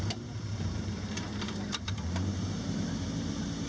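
Suzuki SJ410's small four-cylinder petrol engine running under load as the 4x4 crawls over rocks, its pitch rising a little past halfway as it is revved harder. A few sharp clicks sound over it.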